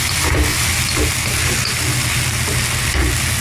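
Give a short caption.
Chopped raw banana and onion frying in a nonstick pan: a steady sizzle, with a few short knocks of stirring against the pan.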